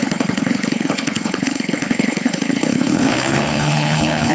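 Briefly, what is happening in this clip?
Saito 80 four-stroke glow engine and propeller of a radio-control model warbird idling with a fast, even beat.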